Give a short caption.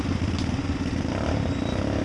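ATV (quad bike) engines idling.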